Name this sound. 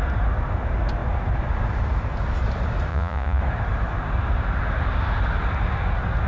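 locomotive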